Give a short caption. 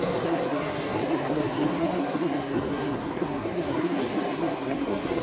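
MTR M-Train pulling into a station, heard from inside the car: a steady rumble of wheels and running gear, with a few faint steady tones underneath.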